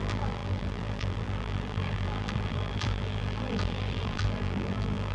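Scattered sharp clicks and taps of hard plastic and small metal parts being handled as the battery is lifted out of an opened HP 250 G7 laptop. About seven clicks, the loudest about three seconds in, over a steady low hum.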